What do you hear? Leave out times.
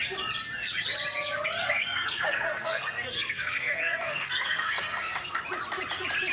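Many caged white-rumped shamas (murai batu) singing at once, a dense overlapping jumble of whistled glides and quick notes.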